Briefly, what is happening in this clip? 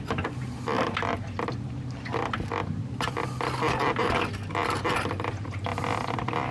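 Hydraulic floor jack being worked under a motorcycle's rear suspension linkage.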